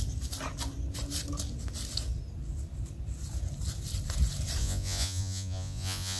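Scattered crunches and rustles of dry fallen leaves and twigs under a boxer dog's paws as it moves and scuffles about, over a low rumble.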